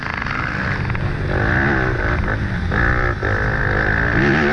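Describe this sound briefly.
Yamaha YZ250F's 250 cc four-stroke single-cylinder engine under hard riding, its pitch climbing and dropping several times as the rider accelerates and shifts through the gears, heard from a helmet-mounted camera.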